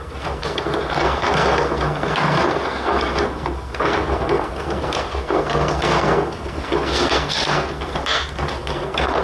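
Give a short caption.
Rawhide lacing being pulled and worked loose through the back of a bison-skin frame drum, an irregular run of rubbing and scraping strokes of lace against dry rawhide, over a steady low hum.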